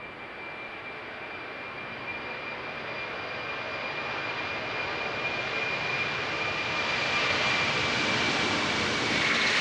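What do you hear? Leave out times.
Four General Electric CF6-80C2 turbofans of a Boeing 747-400 at takeoff thrust on the takeoff roll: a steady high whine over a jet roar that grows steadily louder as the aircraft approaches.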